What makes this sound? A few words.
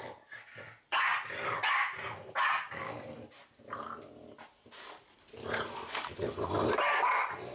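dog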